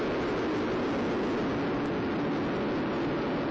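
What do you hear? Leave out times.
Steady rush of wind and an electric motor turning the propeller of an FPV model plane under power, picked up by its onboard microphone, with faint steady tones under the noise.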